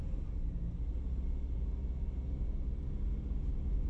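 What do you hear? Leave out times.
Car driving, heard from inside the cabin: steady low road and tyre rumble with the engine underneath.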